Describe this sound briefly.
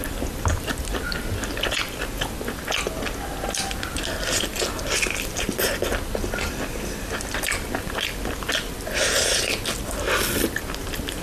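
A person eating mutton curry and puri by hand close to the microphone: biting and chewing, with many irregular crunchy clicks.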